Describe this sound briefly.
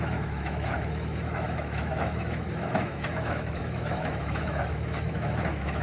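A Farmall H's four-cylinder engine runs steadily while the New Holland Hayliner 69 square baler behind it works.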